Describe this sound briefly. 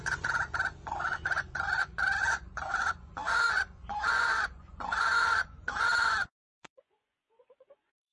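White-breasted waterhen calls from a hunting lure recording.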